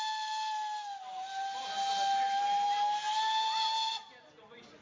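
Narrow-gauge steam locomotive's whistle blowing one long steady note over a hiss of steam, dipping slightly in pitch about a second in and then cutting off suddenly about four seconds in.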